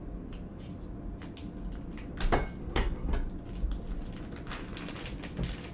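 Plastic vacuum-sealed sausage package crinkling and rustling as it is slit open with a cleaver on a wooden board and the sausages are pulled out, in a run of small clicks and crackles. A sharp knock stands out about two and a half seconds in.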